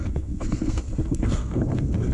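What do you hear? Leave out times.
A runner's footsteps jogging on a dirt trail, a run of short knocks, under a heavy low rumble of wind and handling noise on the action camera's microphone.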